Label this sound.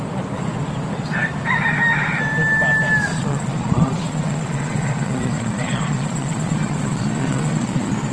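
rooster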